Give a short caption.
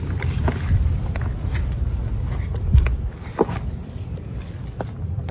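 Scattered sharp knocks and taps from handling a terracotta flower pot around a metal wire lamp stand.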